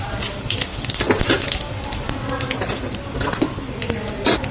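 Cumin seeds crackling in hot oil in a frying pan: sparse, irregular sharp pops. A few louder pops come near the end.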